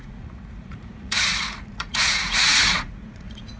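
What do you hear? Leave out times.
Cordless power screwdriver running in two short bursts, driving Torx T15 screws that hold a DVR cooling fan to its metal bracket.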